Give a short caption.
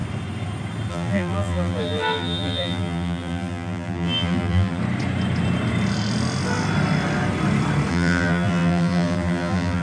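Auto-rickshaw ride through heavy city traffic: the three-wheeler's engine runs steadily under the general traffic noise. Vehicle horns honk several times.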